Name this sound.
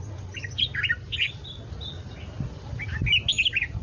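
bulbul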